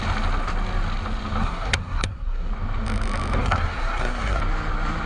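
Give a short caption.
Ford Fiesta R5 rally car's turbocharged 1.6-litre four-cylinder engine running hard on a gravel stage, its pitch stepping up and down through gear changes.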